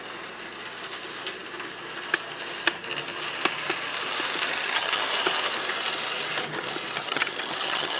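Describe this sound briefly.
HO scale model train running on the layout: the small electric motor and wheels of a Thomas the Tank Engine locomotive whirring along the track, pulling an open wagon.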